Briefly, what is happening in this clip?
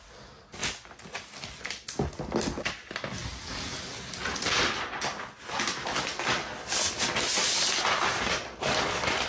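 Rustling and crinkling of packaging, with scattered clicks and knocks, as a laptop is handled and unwrapped.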